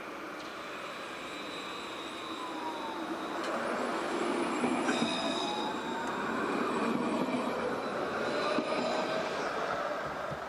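Alstom Citadis tram passing close by on grassed track, steel wheels on rail with electric whining tones that slide in pitch. It grows louder from about a third of the way in and is loudest as it goes by.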